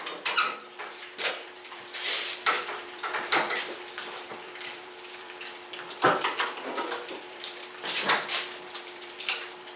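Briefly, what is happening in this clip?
Scattered metallic clinks and taps of hand tools and parts being handled on a Simplicity garden tractor's frame under the raised seat, some sharper knocks among them, over a faint steady hum.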